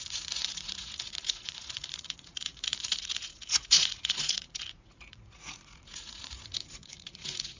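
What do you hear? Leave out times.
A knife blade cutting through bars of dry, grid-scored soap, with crisp crunching and crackling as small soap cubes break off and scatter. It comes in a few separate runs.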